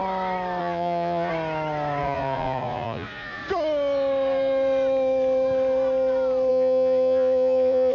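A football TV commentator's long, drawn-out goal cry, 'Gooool', celebrating a goal. The first held note slowly falls in pitch, breaks for a breath about three seconds in, and a second note is held level for about five seconds, lifting briefly near the end.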